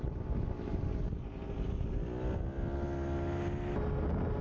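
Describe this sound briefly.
Motorcycle engine heard from the rider's helmet, its pitch rising and falling repeatedly as it revs and changes gear, over a steady low rumble. The sound changes abruptly a few times.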